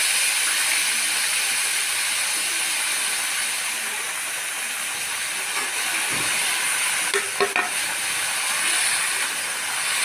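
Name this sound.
frying food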